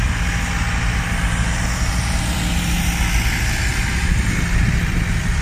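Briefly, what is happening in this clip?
Farm tractor engines running as the tractors move off one after another, a steady low engine note throughout.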